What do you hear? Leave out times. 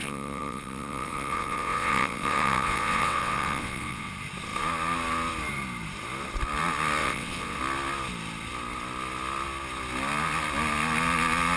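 Honda CRF250R's single-cylinder four-stroke engine, heard on board, revving up and down over and over as the rider twists the throttle on and off through the gears around a motocross track.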